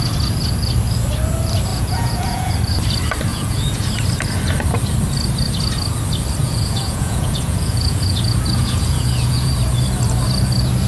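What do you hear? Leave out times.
Outdoor ambience: an insect trilling in repeated short bursts of fast high pulses, over a low steady rumble.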